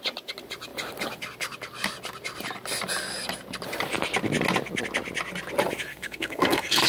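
Plastic Thomas the Tank Engine toy being pushed and handled on a plastic tray, making a run of scratchy clicks and rubbing. The rubbing is loudest near the end.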